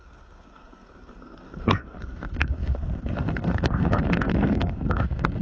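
Water splashing and churning, with irregular knocks and clatter, starting suddenly about one and a half seconds in after a faint steady hiss.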